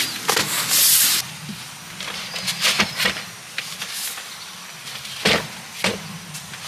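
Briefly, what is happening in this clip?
Scattered sharp knocks and clicks, about half a dozen spread through the stretch.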